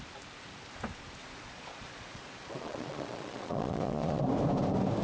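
Steady rain hissing, with a low rumble of thunder that builds from about two and a half seconds in, swells loudest for nearly two seconds and then stops abruptly near the end.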